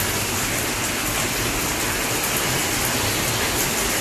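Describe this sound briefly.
Steady rain falling: an even hiss with a few sharper drop taps.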